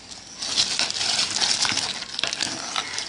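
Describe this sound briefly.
Metal spoon stirring diced apple into thick cake batter in a bowl.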